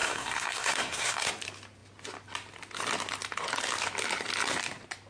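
Plastic blind-bag packet crinkling and crackling as hands tear it open, in two spells with a short lull about two seconds in.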